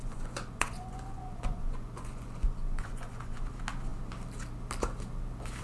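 Tarot cards being handled, with irregular light clicks and taps as they are gathered up and moved about.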